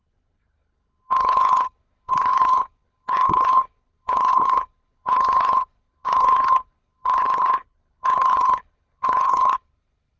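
Videotape countdown leader beeps: nine identical short, steady, high-pitched tone beeps, one a second, each about half a second long, starting about a second in.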